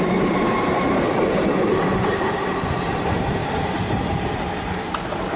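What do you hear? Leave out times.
Suburban electric train pulling away past the platform: steady rumble of wheels on the rails with an even electrical hum, slowly fading as the last car passes.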